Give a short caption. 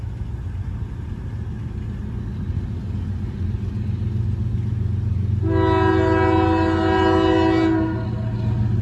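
CSX freight train's diesel locomotive blowing its horn for a grade crossing: long, long, short, long. The blasts sound over the steady rumble of its engines, which grows louder as it approaches.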